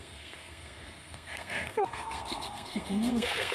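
Soft splashing and trickling of river water as a person washes her legs and feet by hand, scooping water over them, mostly in the second half.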